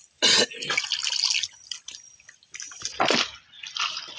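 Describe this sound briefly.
Water splashing and dripping in irregular bursts.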